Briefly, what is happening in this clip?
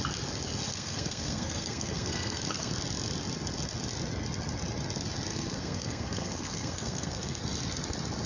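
Steady low rushing noise with a faint hiss from the stovetop as the omelette cooks in the pan, with a few faint clicks.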